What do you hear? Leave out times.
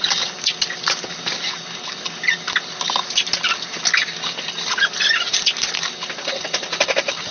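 Blue painter's tape crinkling and crackling as small pieces are handled and pressed down by hand, with irregular sharp clicks and ticks throughout.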